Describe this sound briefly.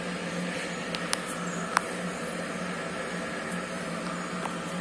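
CNC milling machine running with a steady hum, a few sharp clicks scattered through it.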